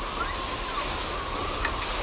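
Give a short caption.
Designed machine ambience for a steam-powered flying craft: a steady low mechanical rumble.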